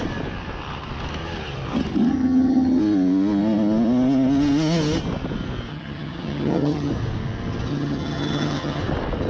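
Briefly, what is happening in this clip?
Yamaha dirt bike engine being ridden hard, its pitch climbing and falling again and again as the throttle is opened and shut through the corners and bumps of the track, with brief lulls where the throttle comes off.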